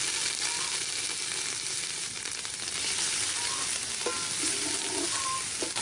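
Pounded yellow herb paste frying in hot soybean oil in an aluminium pot, sizzling steadily as it is stirred with a wooden ladle.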